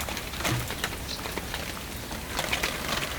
Bonaforth, leichter Sommerregen, hinter dem Stall
Hann. Münden, Germany, 23 July 2010, 09:10